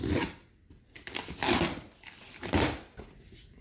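Knife slitting the packing tape on a cardboard box and the flaps being pulled open: short rasping, tearing bursts, the two loudest about a second apart near the middle.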